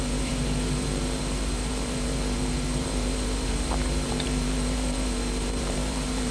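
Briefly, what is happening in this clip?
Steady electrical mains hum over an even hiss, with nothing else heard: the background noise of the sound track.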